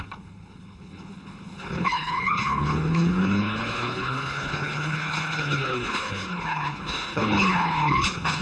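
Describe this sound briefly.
Car chase engine sounds.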